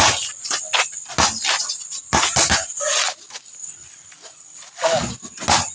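Basketball bounced on bare hard-packed dirt: about six dull, sharp thumps at uneven spacing, three in quick succession around the middle and a last one near the end.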